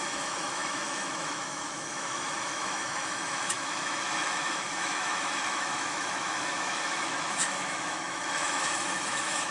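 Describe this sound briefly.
Handheld gas torch burning with a steady hiss, its flame heating a chainsaw starter's steel return spring so it can be bent without snapping.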